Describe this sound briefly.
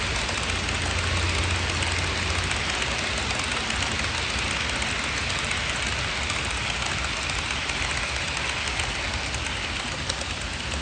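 HO scale model freight cars rolling past on the track, a steady rolling clatter of many small metal wheels on the rails.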